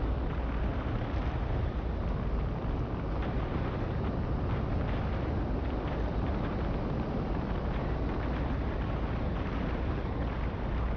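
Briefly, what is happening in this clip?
Loud, steady low rumble with wind noise on the microphone, unbroken throughout.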